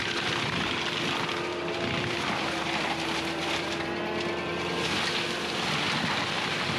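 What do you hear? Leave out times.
Prinoth M450s-1600 skid-steer forestry mulcher running under load: a steady high whine from the spinning mulching head and engine, with bursts of grinding noise that come and go as it chews through brush.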